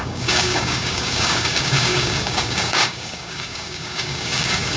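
Plastic bubble wrap crinkling and rustling as a figure is unwrapped by hand, with one sharp, loud snap about three seconds in.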